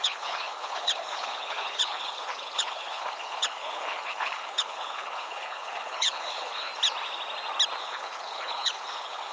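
Black-tailed prairie dog barking, a string of about eleven short, sharp, high chirps roughly one a second with a brief pause midway: the repeated bark of a prairie dog alarm call.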